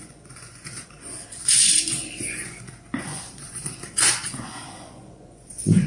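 A plastic kefir bottle being opened: a brief rustle, then two sharp clicks from the cap. Near the end, thick kefir starts glugging out of the bottle into a pot.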